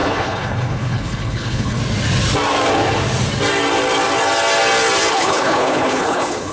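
Diesel freight locomotive horn sounding two long chord blasts, with a break of about a second roughly two seconds in, as the Norfolk Southern locomotives pass close by with a low engine and rail rumble. The horn cuts off near the end.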